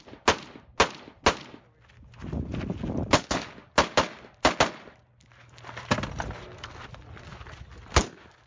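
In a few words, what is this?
gunfire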